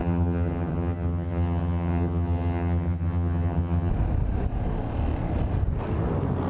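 Yamaha XT 660's big single-cylinder engine running steadily under throttle through a wheelie, with wind buffeting the rider-mounted microphone.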